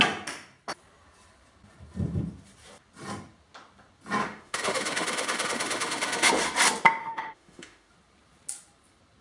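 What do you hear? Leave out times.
Cordless impact driver driving screws through plywood into wooden rails.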